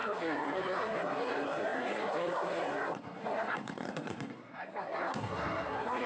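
Aerial fireworks going off, with a sharp bang about three seconds in, a quick run of cracks just after and another bang near the end, over people talking close by.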